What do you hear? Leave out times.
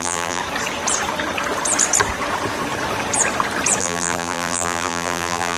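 Creekside bush ambience: a steady trickling-water hiss.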